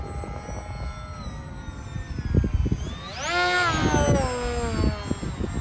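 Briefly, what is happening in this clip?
Brushless electric motor and propeller of a small foam-board RC jet in flight, a pitched whine.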